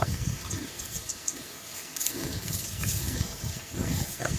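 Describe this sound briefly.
Heavily pregnant sow grunting low and snuffling as she roots with her snout in dry straw and earth, with light rustling and small clicks.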